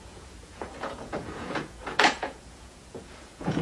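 Small household handling sounds at a wooden chest of drawers: a few soft knocks and rustles, one sharp click about two seconds in, and a duller thump near the end.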